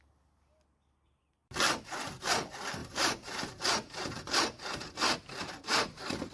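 Hand saw cutting through a laminated chipboard panel in steady back-and-forth strokes, about one and a half a second, starting about one and a half seconds in.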